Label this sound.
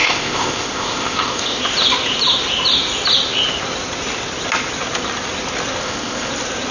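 bamboo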